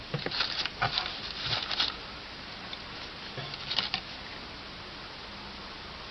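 A few faint, soft taps and clicks, clustered in the first two seconds and again about four seconds in, over quiet room hiss.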